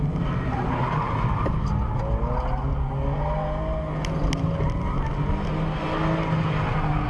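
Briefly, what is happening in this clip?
Car engines revving up and down through drifts, with tyres skidding, heard from inside the following car.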